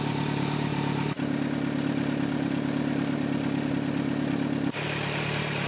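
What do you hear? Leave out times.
Kawasaki Z900's inline-four engine idling steadily through a Proformance aftermarket exhaust with a stainless steel link pipe, heard up close. The sound jumps abruptly several times where takes are spliced together.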